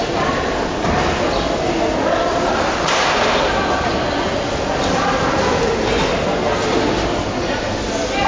Mercado da Ribeira, São Paulo, Lisbon, Portugal - Mercado da Ribeira revisited
Inside the Mercado da Ribeira.